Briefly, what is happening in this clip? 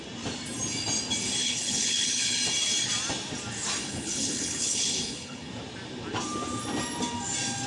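Passenger train coaches rolling slowly past along a platform as the train pulls out, with a steady rumble, wheels knocking over rail joints, and intermittent high-pitched wheel squeal that comes and goes several times.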